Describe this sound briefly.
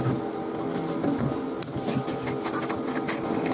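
A screwdriver prying the metal cutting blade off an old hair clipper.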